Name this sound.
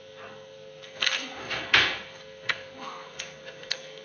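cabinet door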